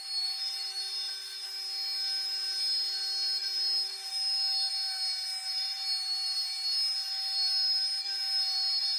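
AltMill CNC router's spindle running at high speed while it cuts a wood sheet, giving a steady high whine made of several fixed tones. A lower tone under the whine drops out about halfway through.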